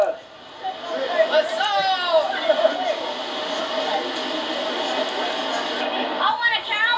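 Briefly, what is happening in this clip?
Indistinct voices of several people talking, over a steady hiss.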